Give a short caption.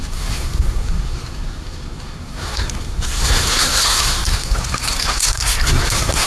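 Steady low wind rumble on the microphone.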